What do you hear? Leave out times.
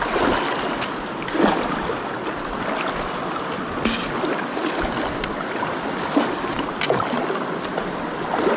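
Virgin River water rushing steadily through the canyon, with irregular short splashes of feet wading through it.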